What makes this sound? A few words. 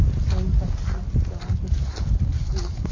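chamois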